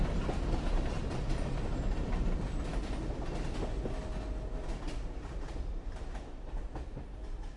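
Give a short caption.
A train passing on the rails: a steady rumble with the clickety-clack of wheels over rail joints.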